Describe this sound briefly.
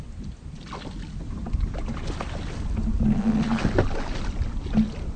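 Steady low rumble of wind and water around a small fishing boat.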